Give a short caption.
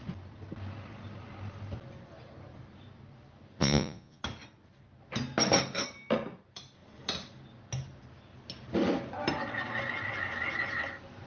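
A metal ladle and spoon knocking and clinking against an enamel pot and porcelain dishes as mantı is served.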